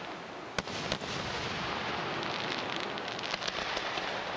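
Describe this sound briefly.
Aerial fireworks display: shells bursting overhead in a near-continuous barrage of bangs and dense crackling.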